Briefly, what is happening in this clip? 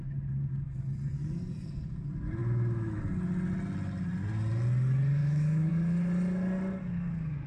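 BMW E36 engine running at a low, steady idle as the car rolls slowly past.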